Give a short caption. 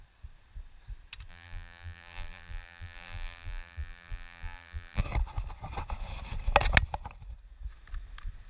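Wind buffeting an action camera's microphone, heard as a loud, uneven low rumble, with a few light knocks.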